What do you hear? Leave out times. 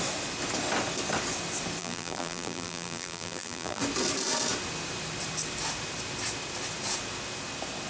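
Short, scratchy strokes of a pencil-type drawing tool on paper, drawing hair strands in a charcoal portrait.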